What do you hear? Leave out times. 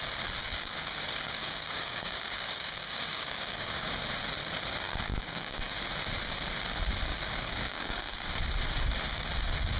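Ground fountain fireworks spraying sparks with a steady high hiss, broken by a few sharp pops.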